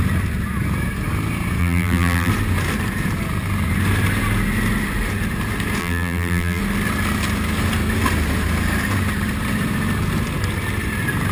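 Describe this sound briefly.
ATV engine running steadily, its pitch rising and falling with the throttle.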